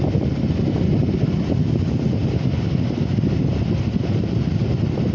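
Steady low rumble of a car heard from inside its cabin, with engine and road noise as the car moves slowly.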